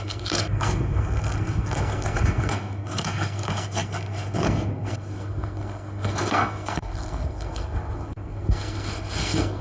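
A knife slitting the plastic shrink-wrap and cardboard of a tripod box, then the wrap and cardboard being torn and crinkled open by hand, in about half a dozen short, sharp rips and scrapes.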